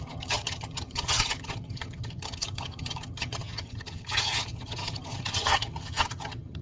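Foil-wrapped trading card pack being torn open and crinkled in the hands: dense, irregular crackling, loudest about one and four seconds in.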